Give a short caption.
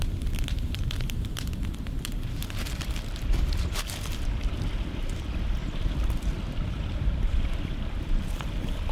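Wood campfire burning, with steady crackling and many small sharp pops.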